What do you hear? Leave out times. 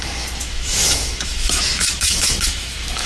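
Small handling noises at a work desk: a few short scraping swishes.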